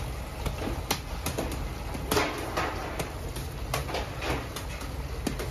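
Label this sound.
dough scraper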